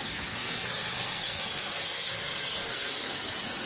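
Jet engines of a Boeing 757 airliner on approach with gear down, passing low overhead: a loud, steady rushing roar with a faint high whine.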